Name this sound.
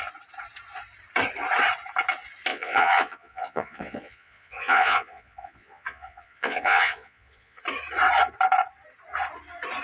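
spatula stirring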